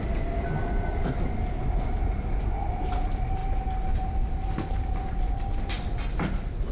Taipei Main Station, Taipei City - walking in the MRT stations